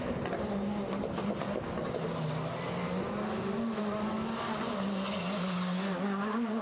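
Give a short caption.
Rally car engines at full throttle, revs climbing and dropping sharply with gear changes and lifts.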